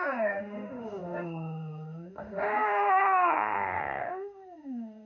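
Two Siberian huskies howling together in long, wavering howls at different pitches that glide up and down. A louder howl starts about two and a half seconds in and dies away near the end.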